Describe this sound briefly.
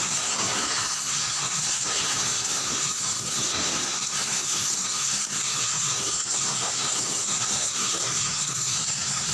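Electric arc welding: the arc crackles and hisses steadily as the weld is run, with a low steady hum underneath.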